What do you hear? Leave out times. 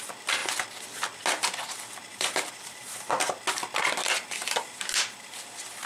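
A deck of tarot cards being shuffled and handled, giving an irregular run of short, sharp card snaps and flicks.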